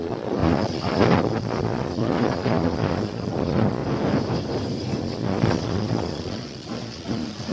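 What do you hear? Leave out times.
A train standing at a station platform: loud, rough running noise with a hiss and a steady hum.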